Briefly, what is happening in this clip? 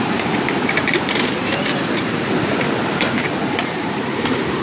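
Muddy creek running high after rain, rushing steadily.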